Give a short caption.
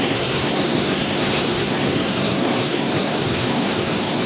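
Steady rushing of a wide, many-stepped cascading waterfall: an even, unbroken roar of falling water with a high hiss on top.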